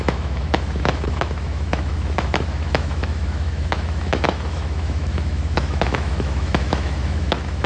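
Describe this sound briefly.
Fireworks bursting.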